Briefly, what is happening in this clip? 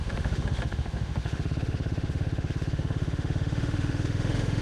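TaoTao DB14 110cc four-stroke single-cylinder dirt bike engine running while being ridden, its revs rising and falling.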